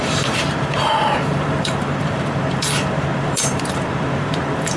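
A few faint, scattered clicks of a computer mouse, one louder about three and a half seconds in, over a low steady hum.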